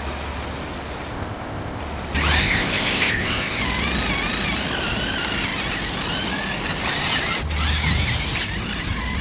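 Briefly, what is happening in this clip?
Small 1/18 rock-crawler RC cars' electric motors and plastic gearboxes whining and grinding, the whine wavering up and down in pitch with the throttle.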